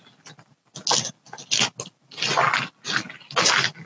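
Footsteps on a gravel garden path, about six uneven steps, heard through a phone's microphone.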